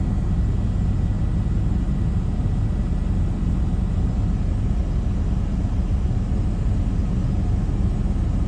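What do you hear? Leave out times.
Helicopter engine and rotor noise heard inside the cabin.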